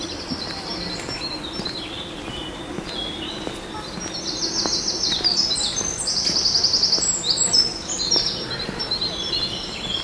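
Several songbirds singing at once, with quick, high trilled phrases that are busiest and loudest in the middle, over a faint steady low hum.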